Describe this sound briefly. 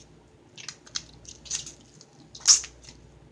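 Soft clay and slime being kneaded, pressed and pulled by hand, making sticky crackles and small pops in bursts. A single sharp knock.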